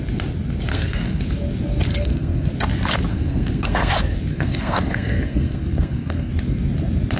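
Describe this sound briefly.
Burning brush pile crackling, with irregular sharp pops scattered through, over a low steady rumble.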